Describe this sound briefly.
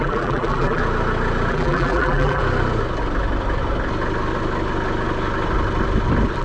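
Forklift engine running steadily as the machine is manoeuvred, its note shifting a couple of times.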